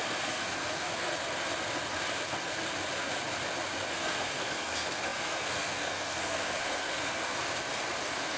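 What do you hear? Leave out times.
Tracked Nordberg mobile crusher running under load, crushing demolition brick and concrete rubble: a loud, steady mechanical din of engine, crushing and clattering material, with an excavator working alongside.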